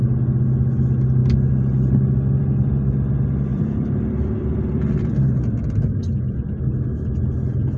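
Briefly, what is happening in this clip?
Car engine and tyre noise heard from inside the cabin while driving: a steady engine hum over road rumble, changing pitch a couple of times as the speed changes.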